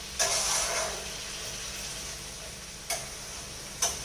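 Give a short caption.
Vegetables and soya chunks being stirred into masala in a kadai.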